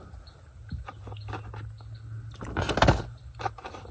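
Paper takeout bag rustling and small handling clicks as food is taken from it, with a louder rustle about three seconds in, over a steady low hum.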